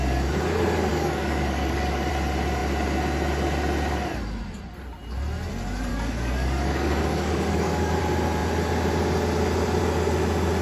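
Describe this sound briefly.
Forklift's Nissan K25 four-cylinder engine running, revving up and down again and again as the paper roll clamp's hydraulics are worked.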